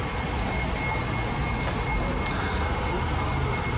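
Steady low rumble of passing road traffic, with a faint thin high whine held through most of it.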